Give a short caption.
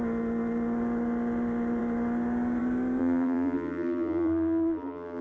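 Sports motorcycle engine running at high revs under hard acceleration on a race track, its note rising and falling with the throttle.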